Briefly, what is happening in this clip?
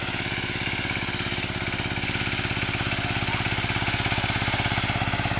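Kamco KMB200 power tiller's single-cylinder diesel engine running steadily under load as the rotary tiller works through deep paddy mud.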